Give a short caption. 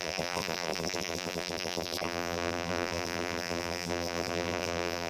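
Small scissors cutting a drawn flower shape out of a sheet of A4 paper.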